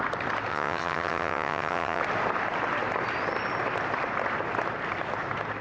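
Large audience applauding. A few scattered claps build quickly into dense, steady applause, which eases off near the end.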